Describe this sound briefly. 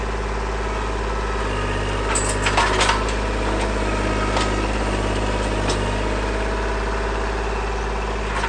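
Kubota L2501 compact tractor's three-cylinder diesel running steadily as the loader works a log-grapple rake.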